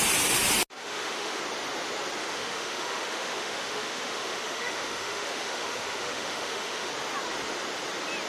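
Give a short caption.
Waterfall's falling and rushing water: a steady rushing noise with no pitch.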